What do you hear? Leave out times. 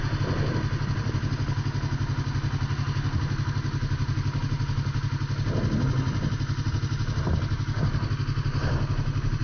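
Motorcycle engine running steadily at cruise, with wind rushing over the helmet-mounted camera's microphone.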